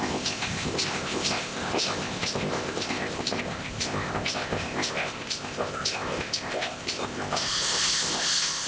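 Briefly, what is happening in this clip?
GWR Hall class two-cylinder 4-6-0 steam locomotive under way, heard from the footplate: a steady running noise with a fast, regular beat.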